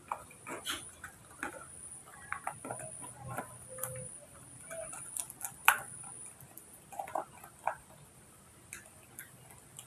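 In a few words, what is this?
paper packet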